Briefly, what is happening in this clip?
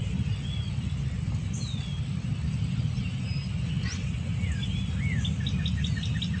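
Outdoor ambience: birds chirping and calling, with a steady high insect drone over a steady low rumble.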